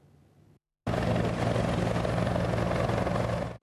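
Helicopter flying over the sea, its rotor throbbing steadily under a loud rushing noise. It starts abruptly about a second in and cuts off just before the end.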